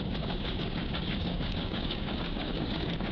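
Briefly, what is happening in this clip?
GWR Hall-class 4-6-0 steam locomotive 4936 Kinlet Hall hauling its train, heard from a carriage window behind it. The running noise of the engine and wheels on the rails is loud and steady, without a break.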